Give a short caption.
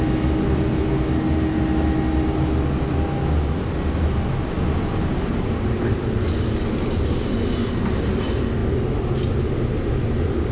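Electric drain-cleaning machine running steadily, its spinning steel cable rattling as it is worked into a grease-clogged floor drain line.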